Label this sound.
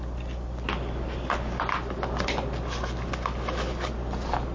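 goggles handling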